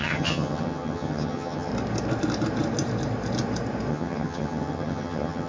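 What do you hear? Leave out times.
Soda water fizzing in a glass blender jar of blended dragon fruit juice: a faint, light crackle of bursting bubbles.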